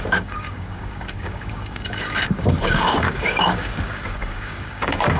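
Fish being handled and sorted by hand in a plastic fish crate: scattered wet slaps and knocks, turning into a quick run of small clicks and rattles near the end.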